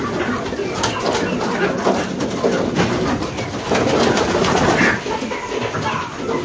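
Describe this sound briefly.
A flock of domestic pigeons cooing continuously, their low calls overlapping, with frequent short clicks scattered throughout.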